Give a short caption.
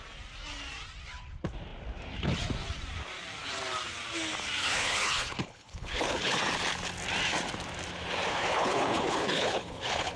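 Traxxas Sledge RC monster truck on 8S power, its 1250 kV brushless motor whining up and down with the throttle while the tyres spin and scrabble on asphalt and grass.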